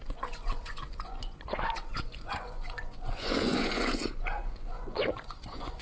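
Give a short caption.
Chunk of white ice being bitten and crunched close to a lapel microphone: scattered sharp cracks and crackles.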